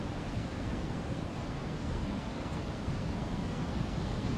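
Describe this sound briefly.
Steady wash of ocean surf breaking on a beach, with wind on the microphone adding a low rumble. There are no separate knocks or calls, just an even, continuous noise.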